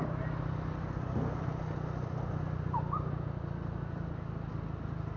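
Motor scooter engine running steadily while riding slowly through town traffic, with road and wind noise. A brief high chirp comes about halfway through.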